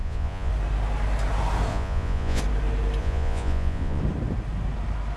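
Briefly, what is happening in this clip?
A Pierce Velocity fire engine's 470 hp Detroit Series 60 diesel runs steadily at a standstill, with passing traffic.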